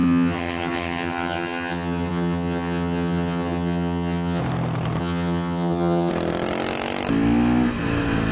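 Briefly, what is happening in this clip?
KTM 690 SMC R's single-cylinder four-stroke engine under way, pitch climbing as it pulls through the revs and falling away when the throttle is shut.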